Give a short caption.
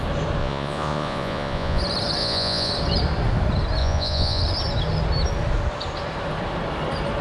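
Go-kart running at speed, heard from on board: a steady motor note over a rumble, with the tyres squealing through the corners several times.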